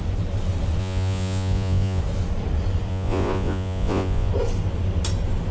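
A metal spatula stirs grated bottle gourd in milk in an aluminium kadhai, knocking and scraping against the pan a few times about three to five seconds in, over a steady low hum.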